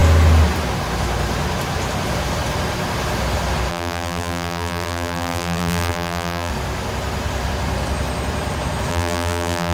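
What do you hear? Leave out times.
Scania L94UB single-decker bus heard from inside the passenger saloon while under way: a steady low engine drone mixed with road noise and light clicks and rattles.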